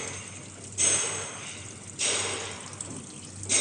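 Automatic chain link fence machine running through its weaving cycle: a burst of noise starts suddenly and fades, four times, about every second and a quarter. It is a test run to check the wire's cutting position after adjustment.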